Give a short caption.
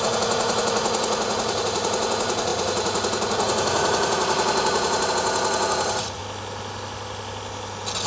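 Robert Sorby ProEdge belt linisher running.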